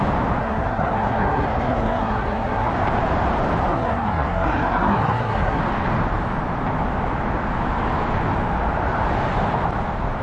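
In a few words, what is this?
traffic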